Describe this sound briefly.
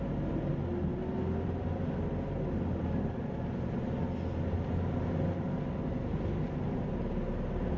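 Isuzu 2PG-LV290N3 (Erga) city bus on the move, heard from on board: its diesel engine and drivetrain hum steadily, with the pitch sliding up and down as the bus speeds up and slows.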